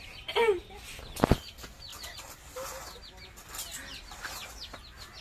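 A chick peeping in a quick string of short, high, falling chirps, with a hen clucking. A single sharp knock about one and a half seconds in is the loudest sound.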